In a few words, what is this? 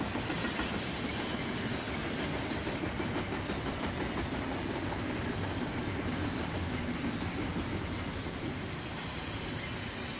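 freight train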